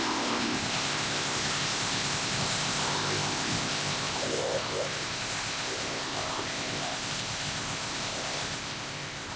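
High-pressure wand at a self-serve car wash spraying water against a car's side panels: a steady loud hiss of spray that eases off a little near the end.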